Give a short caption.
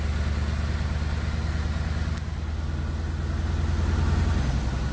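Scania 164's V8 diesel engine pulling steadily, heard from inside the cab.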